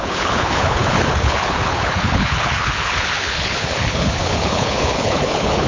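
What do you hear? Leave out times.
Sea waves and wind: a steady rushing that comes in suddenly.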